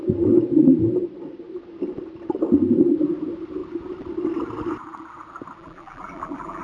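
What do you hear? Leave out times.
Underwater sound picked up by a submerged camera: water gurgling and sloshing over a steady drone, with irregular surges and knocks.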